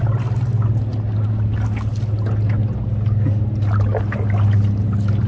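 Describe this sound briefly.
Canoe paddle strokes splashing and dripping in the lake water, irregular, over a steady low hum.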